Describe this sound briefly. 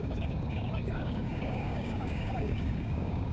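Steady low rumble of a car driving slowly, heard from inside the cabin, with faint voices underneath.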